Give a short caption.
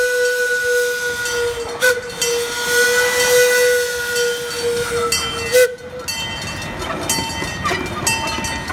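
Miniature live-steam locomotive's steam whistle sounding for a grade crossing: two long, steady blasts with steam hiss.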